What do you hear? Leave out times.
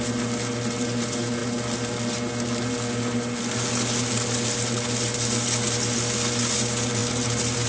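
Small metal lathe turning down an aluminium slug with a deep cut at a very fine hand feed.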